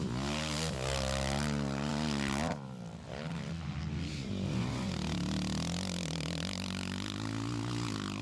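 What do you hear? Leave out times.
Racing quad (ATV) engines revving hard, the pitch climbing and falling again and again as the riders work the throttle over jumps and through turns.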